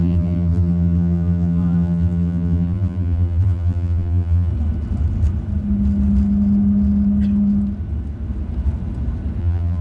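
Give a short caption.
Cabin noise of a Boeing 737-800 taxiing after landing: a loud, steady low rumble from its CFM56 engines and rolling wheels.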